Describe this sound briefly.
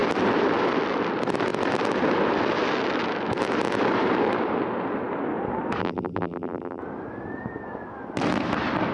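A fireworks salute going off in rapid succession: a dense, continuous stream of bangs and crackles.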